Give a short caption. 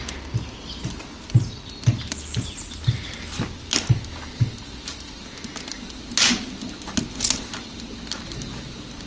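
Dry branches being snapped for firewood, by hand and under a foot.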